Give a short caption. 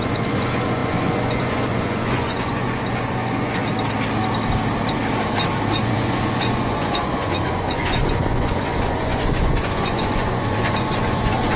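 John Deere 8770 four-wheel-drive tractor's diesel engine running steadily under load, pulling an anhydrous ammonia applicator through the soil.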